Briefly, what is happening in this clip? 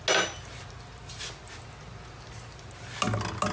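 A utensil stirring food in a stainless steel pot.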